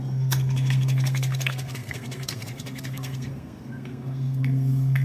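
Chunky plastic toy building blocks clicking and scraping as a child handles them, with rapid small clicks over the first three seconds or so, under a steady low hum.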